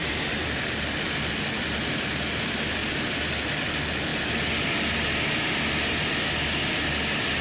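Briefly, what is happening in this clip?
Cabin noise of a Beechcraft BE-76 Duchess in flight: its twin Lycoming O-360 engines and propellers running in a steady loud drone, with an uneven throb in the low end and a steady high whine.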